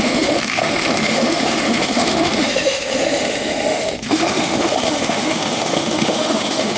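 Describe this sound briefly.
Water running and splashing steadily into a large pot as a container is filled.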